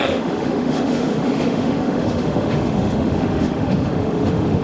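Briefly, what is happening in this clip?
A boat's engine drones steadily while the boat sits offshore, with sharp clicks and knocks of fishing tackle and gear handled on deck scattered through. Indistinct voices can be heard under it.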